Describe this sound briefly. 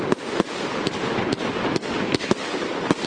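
Aerial fireworks display.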